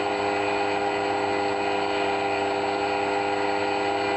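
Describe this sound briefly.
An X-UAV Talon's brushless electric motor spinning its pusher propeller in cruise flight, heard from the plane's onboard camera as a steady, high whine.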